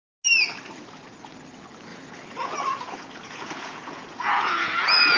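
Water splashing and sloshing as children thrash about in an inflatable backyard pool, growing louder about three-quarters of the way through. A child gives a short high squeal at the start and another near the end.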